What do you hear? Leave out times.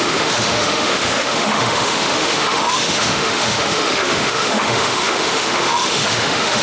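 COMBI-ESTRO automatic folding-gluing machine running at production speed.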